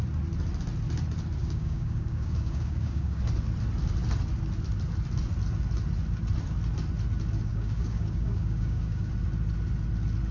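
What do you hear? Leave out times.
2016 Blue Bird Vision school bus's engine running under way, heard from a seat inside the cabin with road rattle.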